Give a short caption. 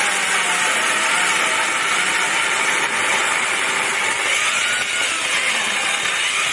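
Electric chainsaw cutting into a solid elm root, running without pause, its motor pitch dipping and rising over and over as the blade loads up in the wood and frees again. It is cutting out a marked rectangular opening in the root.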